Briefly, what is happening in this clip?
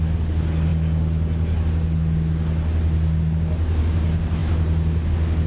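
Motorboat engine running at speed, a steady low drone, with the rush of the wake and wind buffeting the microphone.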